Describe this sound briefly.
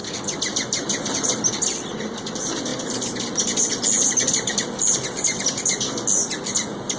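Hummingbirds swarming a feeder.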